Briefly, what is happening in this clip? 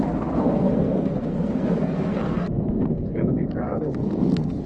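Wind buffeting an action camera's microphone while walking, a steady rumbling noise.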